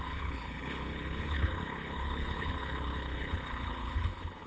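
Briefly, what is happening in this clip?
Dirt bike engine running steadily while riding a rough dirt trail, with occasional thumps and rattles from the bumps.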